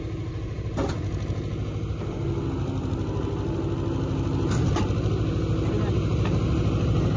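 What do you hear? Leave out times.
GW-50 rebar bending machine running with a steady hum from its motor and gearbox, slowly getting louder.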